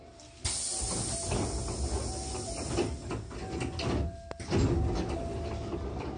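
Hankyu train's air-operated double sliding doors closing with a sudden hiss of air about half a second in, then slamming back open with a second loud rush of air about four and a half seconds in.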